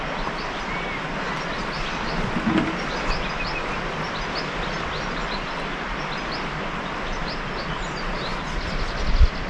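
Small birds chirping again and again in short, high, falling notes over a steady background hiss of open-air ambience. A brief low sound comes about two seconds in, and a louder low thump near the end.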